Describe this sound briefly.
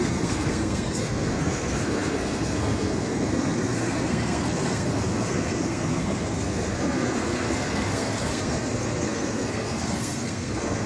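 Norfolk Southern double-stack container train rolling past at close range: the steady rumble of the well cars' wheels on the rails, with a few brief sharp knocks.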